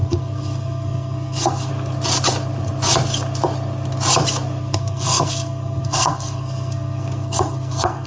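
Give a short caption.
A fixed-blade kitchen knife slicing an onion on a wooden cutting board.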